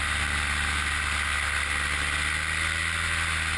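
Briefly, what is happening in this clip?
Paramotor engine and propeller running steadily in flight.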